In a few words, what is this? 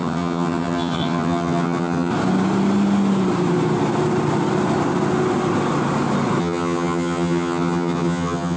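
truck engine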